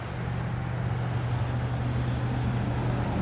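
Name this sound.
vehicle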